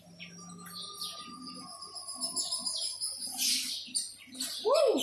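Small birds chirping in the background: scattered short high chirps and a long thin whistle through the middle. A short, louder sound with a rising-then-falling pitch comes near the end.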